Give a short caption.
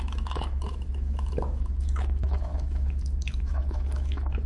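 Close-miked ASMR mouth sounds of sipping an iced drink and swallowing.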